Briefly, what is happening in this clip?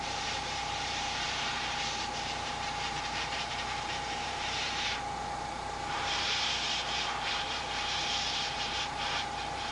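Airbrush spraying paint, a steady hiss of air that stops for a moment several times as the trigger is let off, over a constant high-pitched whine and low hum.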